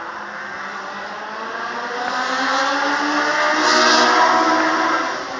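Racing car engine out on the circuit, heard at a distance, swelling to its loudest about four seconds in and then fading as it passes.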